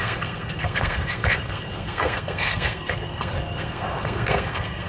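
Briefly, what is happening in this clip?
Hands kneading and squeezing a soft flour dough for boiled dumplings in a plastic bowl: irregular soft rubbing and squishing, with a few sharp knocks.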